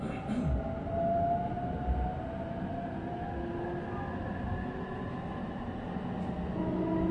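Interior running noise of a JR East E531 series electric commuter train at speed: a steady rumble of wheels on rail, with several steady whining tones from the traction motors. About seven seconds in, a new lower steady hum joins.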